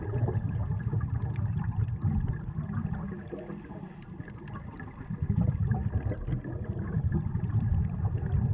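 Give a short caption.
Underwater sound picked up inside a camera housing: a scuba diver's breathing.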